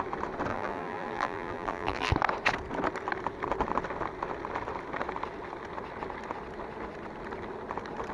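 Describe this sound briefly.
Bicycle ridden along a dirt road: the tyres crunch and crackle on the gritty surface over a steady hum, with rattles and knocks from the bike.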